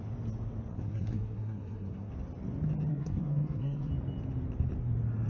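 A road vehicle's engine running close by: a steady low hum over street noise, shifting in pitch and growing a little louder about halfway through.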